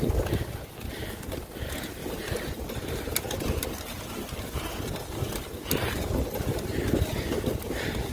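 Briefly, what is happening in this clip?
Wind buffeting the microphone of a moving bicycle, a gusty low rumble that rises and falls, with faint scattered clicks.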